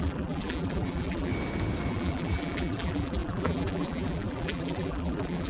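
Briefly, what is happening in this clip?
Steady patter of icy precipitation falling on dead leaves, wood and ground, made up of many small ticks.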